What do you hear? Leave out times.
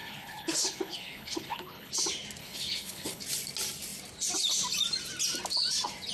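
Chickens clucking softly in short, scattered calls among many quick clicks and rustles from pecking and scratching at the ground and a clay pot.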